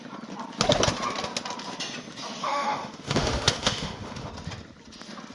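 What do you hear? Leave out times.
Old Polish pigeons cooing softly in their loft.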